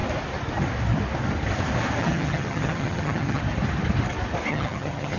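Wind blowing across the microphone over the wash of choppy sea water: a steady rush with a low rumble.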